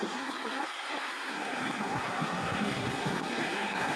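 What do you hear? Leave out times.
A 4x4 vehicle running, heard under wind noise on the microphone.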